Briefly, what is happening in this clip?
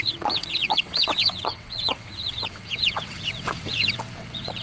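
A brood of newly hatched chicks peeping without pause.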